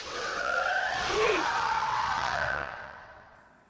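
Screeching monster roar on an anime soundtrack, a titan's cry as Ymir transforms. It swells early, holds with gliding pitch and fades away near the end.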